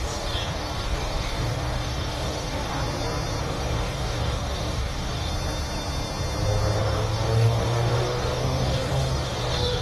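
Open-air birdsong: a few short, high bird chirps at the start and again near the end, over a low rumble. A faint steady drone joins in the second half.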